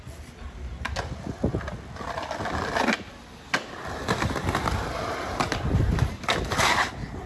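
Skateboard on concrete: a few clacks of the board, a sharp crack about halfway through as it lands off the stairs, then the urethane wheels rolling over the pavement with clicks at the joints.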